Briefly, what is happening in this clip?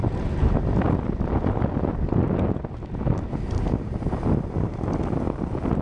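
Wind buffeting a chest-mounted GoPro's microphone as a road bike descends at speed: a loud, steady rumble, broken by scattered short knocks.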